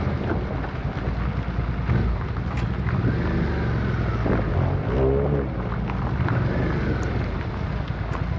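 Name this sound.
car engine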